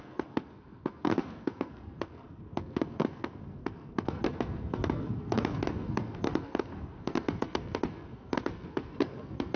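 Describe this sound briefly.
Aerial fireworks display.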